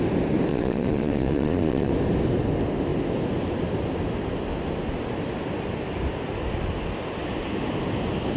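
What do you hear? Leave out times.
Ocean surf breaking and washing up a sandy beach: a continuous rushing that slowly swells and eases.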